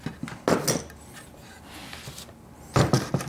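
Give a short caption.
Cedar boards and a bar clamp handled on a wooden workbench as a birdhouse box is fitted together.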